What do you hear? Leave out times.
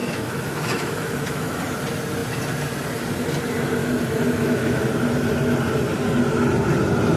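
Wood pellet burner firing a steam boiler.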